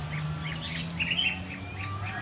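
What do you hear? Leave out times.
Chicks peeping in quick, repeated short chirps while foraging with their mother hen, with a few longer gliding calls among them and a low hum underneath.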